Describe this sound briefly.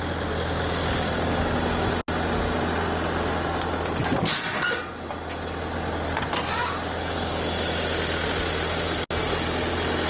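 Bobcat skid-steer loader's engine running steadily.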